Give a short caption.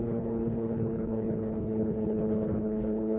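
Yamaha MT-09's inline three-cylinder engine through a Yoshimura R55 slip-on exhaust, heard from the rider's seat while cruising at a fairly steady engine speed with small throttle changes.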